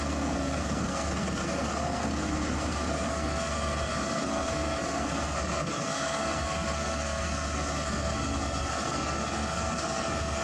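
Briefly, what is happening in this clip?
HAMM 311D single-drum soil compactor's diesel engine running steadily.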